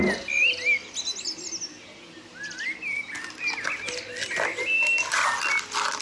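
Small birds chirping in short, rising-and-falling whistled phrases. A dull thump comes right at the start, and a patter of light clicks and rustling comes in the last couple of seconds.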